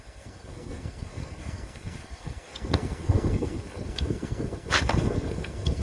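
A small pumpkin carving saw rasping through the pumpkin's flesh as the lid is cut free, with wind rumbling on the microphone. There is a short sharp crack about four and a half seconds in.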